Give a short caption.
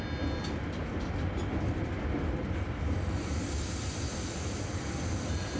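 Electric train running along the line, heard from the driver's cab: a steady low rumble of wheels on rail.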